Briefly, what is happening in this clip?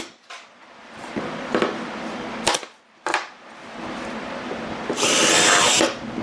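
Makita cordless drill running in a series of short bursts, drilling small holes into a wooden board. Between runs there are knocks and clatter of wood and tools being handled on the bench.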